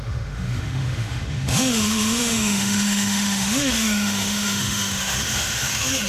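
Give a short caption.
Engines of radio-controlled racing boats running on the water, their pitch gliding up and down with the throttle.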